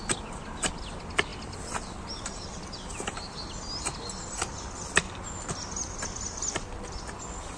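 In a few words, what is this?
outdoor ambience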